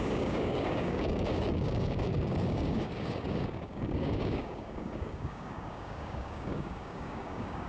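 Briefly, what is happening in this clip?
Road traffic at an intersection.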